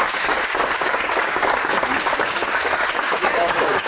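A group of people applauding, a dense patter of many hands clapping, with voices mixed in.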